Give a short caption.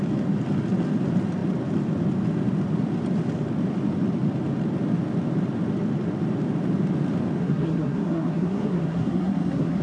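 Steady engine and road noise inside the cabin of a VW Transporter T5 van cruising at an even speed, a low, unchanging rumble.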